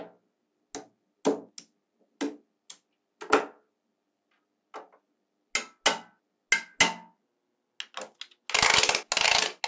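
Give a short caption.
Small metal magnetic balls clicking sharply as they are snapped into place one block at a time.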